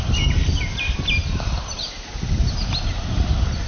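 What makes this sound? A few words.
bird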